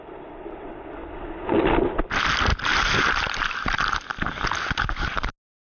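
Surf water rushing and splashing around a GoPro in its housing inside a breaking wave. It is muffled at first, turns into loud, harsher rushing and splashing from about two and a half seconds in, and cuts off suddenly near the end.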